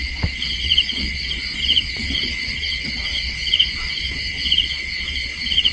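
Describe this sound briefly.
Crickets and other insects chirring steadily in a chorus.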